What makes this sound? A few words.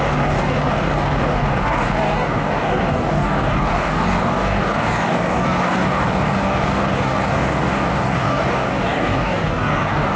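diesel truck engine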